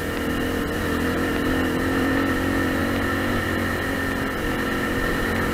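AKT 250 adventure motorcycle's engine running steadily while riding over a stony dirt track, a little louder around the middle.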